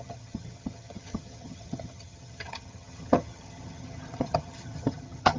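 Light clicks and taps of hands handling a car amplifier's metal case and its screws, scattered and irregular, with a sharper knock about three and a half seconds in and another about five and a half seconds in, over a steady low hum.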